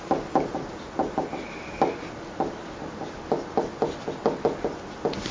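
Marker writing on a whiteboard: irregular short taps and scratchy strokes, with a brief faint squeak about one and a half seconds in.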